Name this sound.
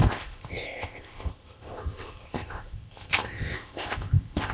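footsteps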